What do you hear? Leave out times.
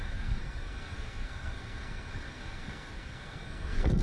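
Wind rushing over an action camera's microphone as a bungee jumper swings on the cord.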